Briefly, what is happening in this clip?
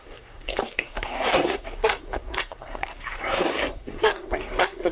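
Close-miked eating of enoki mushrooms from spicy broth: steady wet chewing full of small sharp clicks and crunches, broken by a few longer, louder slurps.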